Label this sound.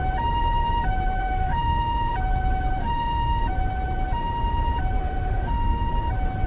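ambulance siren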